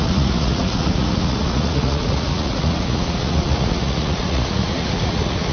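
Small waterfall: water pouring over a rock ledge into a pool, a loud, steady rush.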